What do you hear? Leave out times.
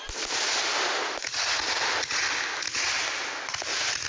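Fireworks finale: many aerial shells bursting in rapid succession, a dense run of bangs and crackling.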